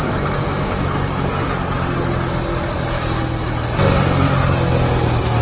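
TVS Apache RTR 160 4V single-cylinder motorcycle engine running off the throttle as the bike slows down after a hard acceleration run, with road noise. The sound steps up in loudness about four seconds in.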